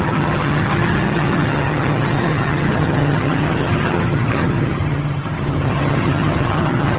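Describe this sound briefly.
Brodozer monster truck's supercharged V8 idling loud and steady.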